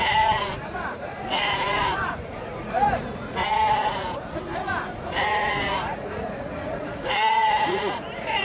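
Penned sheep and goats bleating: a string of about seven calls, roughly one a second, some long and quavering, over a background of market crowd noise.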